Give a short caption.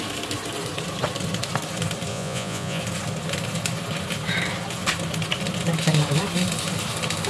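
Flour-dusted cod steaks sizzling steadily in hot oil in a frying pan.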